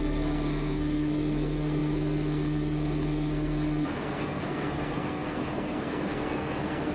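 Steady machine hum of a TOS-2 rocket launcher vehicle as its launcher pack elevates. About three and a half seconds in, the tone weakens and the low rumble drops away.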